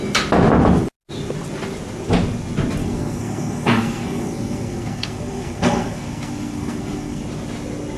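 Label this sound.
rushing noise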